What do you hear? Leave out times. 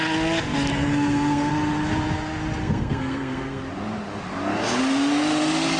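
BMW M3 E36 rally car's straight-six engine at full throttle, revs climbing and dropping sharply through gear changes and lifts off the throttle, with tyre noise on gravel. It fades as the car moves away.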